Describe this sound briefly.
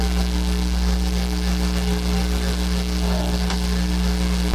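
Steady 60 Hz mains hum, induced into the camera's audio because the camera was powered from its AC adapter while recording: a ground-loop fault in the recording. A few sharp clicks sound over it.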